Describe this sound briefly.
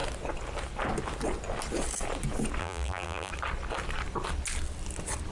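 Close-miked chewing of a mouthful of steamed rice: irregular wet smacks and clicks of the mouth, with a few sharper clicks among them.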